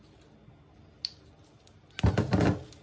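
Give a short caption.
Scattered clicks, taps and knocks of objects being handled.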